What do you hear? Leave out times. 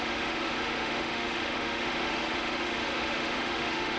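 Pressure washer engine running steadily at a constant pitch while its rotary surface cleaner is pushed over concrete.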